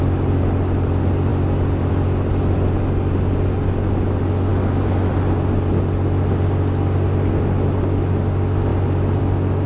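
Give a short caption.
2006 Ducati Monster 620's air-cooled L-twin engine running at cruising speed.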